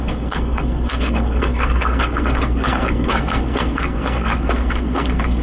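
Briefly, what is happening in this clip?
Close-miked chewing of grilled asparagus.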